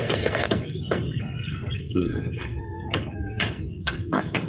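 A rooster crowing, a wavering call lasting about two seconds that starts about a second in, with scattered short clicks and taps around it.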